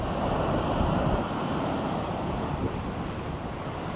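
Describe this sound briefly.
Sea waves washing against rocks, with wind buffeting the microphone.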